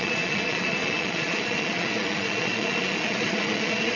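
Countertop blender running steadily, puréeing a mix of bell peppers, onion, ginger and garlic, with a constant high motor whine through the churning.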